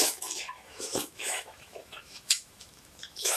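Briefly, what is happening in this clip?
Close-up eating sounds of a person chewing young-radish kimchi and rice soaked in seaweed soup: wet smacks and crunchy chewing clicks in quick succession.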